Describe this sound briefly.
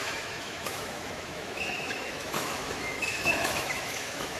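Badminton doubles rally.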